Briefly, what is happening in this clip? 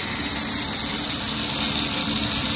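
Snack food extrusion line running: steady hum of the extruder drives and cutter, with a constant high-pitched whine over it.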